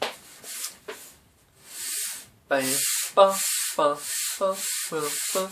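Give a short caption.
A cardboard tube being handled and rubbed as it is brought up to be played, making scraping, rubbing noise.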